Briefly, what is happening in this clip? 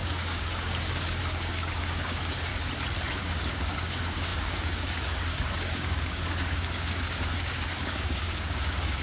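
Steady rush of water running into a garden fish pond, with a steady low hum underneath.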